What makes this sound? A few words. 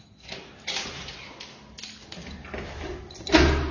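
dog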